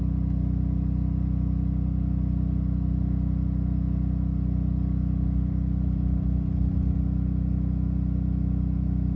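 Honda 2.2 generator engine running steadily under heavy load, heard from inside the caravan as a constant low hum. It is supplying about 1800 W to charge the lithium batteries.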